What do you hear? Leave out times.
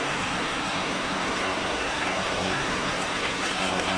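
Shallow stream water running steadily over riffles.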